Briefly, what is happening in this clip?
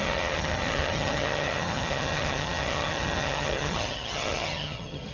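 Bosch Bulldog Extreme hammer drill boring into a concrete slab with a masonry bit. It runs steadily.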